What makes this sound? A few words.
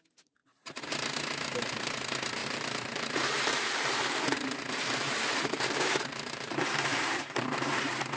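cassava shredder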